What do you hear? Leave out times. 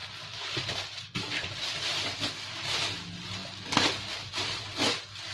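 Black plastic shipping bag rustling and crinkling as it is pulled and peeled off a cardboard printer box, with a few sharper crackles.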